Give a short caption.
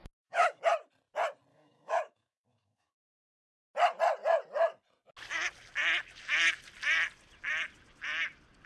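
A run of different animal calls.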